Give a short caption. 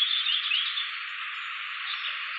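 Steady background chorus of calling animals.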